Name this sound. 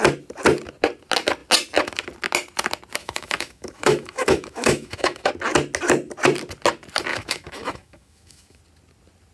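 balloon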